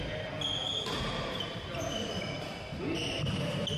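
Badminton doubles rally on a wooden indoor court: rackets striking the shuttlecock, shoes squeaking on the floor and feet landing. There are a couple of sharp hits near the end.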